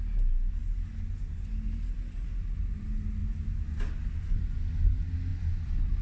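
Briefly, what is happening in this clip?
Car engine and road noise heard from inside a small car's cabin while driving.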